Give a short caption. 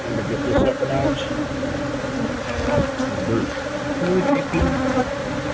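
Steady drone of a disturbed colony of Africanized honey bees, many flying at once while their nest is cut open, with a few sharp knocks and scrapes as the honeycomb is worked by hand.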